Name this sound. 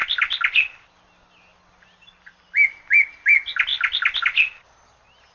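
bird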